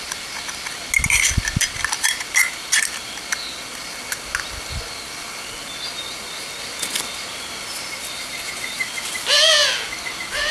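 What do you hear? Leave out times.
An old brass petrol lighter is handled, filled and reassembled: scattered small metallic clicks and taps.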